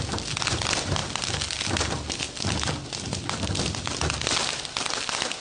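Fireworks going off in quick succession: a dense, continuous run of sharp cracks and pops from fountains and aerial shells.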